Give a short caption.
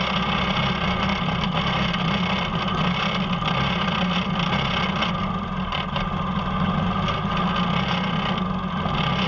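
Quarter midget race car's small engine heard on board, running at a steady pitch that slowly sinks as the car slows after the race.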